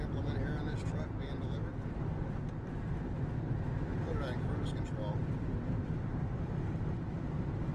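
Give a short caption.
Steady road noise inside a car cruising at highway speed: a low rumble of tyres on pavement and the engine.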